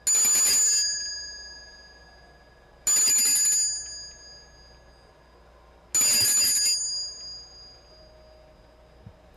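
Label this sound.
hand bell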